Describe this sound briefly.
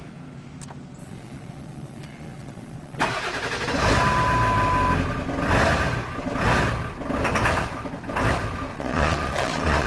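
Ford 7.3L Powerstroke V8 turbo-diesel being started.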